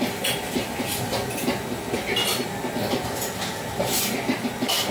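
Handling noise from piping cake batter out of a plastic piping bag into paper cups on a metal steamer tray: a few short, sharp rustles and light clinks, about half a second, two and a half, four and five seconds in, over a steady rattly background rumble.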